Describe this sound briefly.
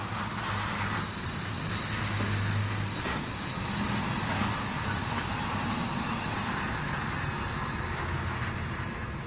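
Freight train of loaded container wagons rolling past close by: a steady rumble and rattle of wheels on the rails, with a low hum underneath.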